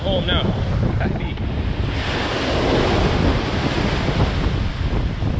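Strong wind buffeting the microphone on the open sea front, with a louder rushing noise swelling from about one and a half seconds in and easing off a couple of seconds later.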